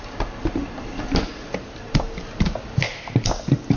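A run of irregular sharp plastic clicks and knocks, with the loudest about one and a half seconds in and again near three seconds, as the Vitamix blender's lid is handled and fitted onto the container.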